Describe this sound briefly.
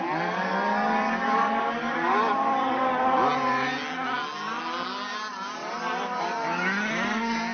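Several quarter-scale radio-controlled race cars' small two-stroke petrol engines running together, revving up and easing off as they lap, their pitches rising and falling and overlapping.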